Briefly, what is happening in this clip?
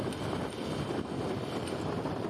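A motorcycle running steadily at riding speed, with wind rushing over the microphone.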